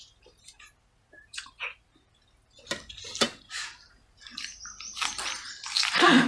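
Wet squelching and smacking of fingers mixing and scooping kadhi-soaked rice and eating it from the hand, with a few sharp clicks partway through. Near the end comes a louder short burst of voice.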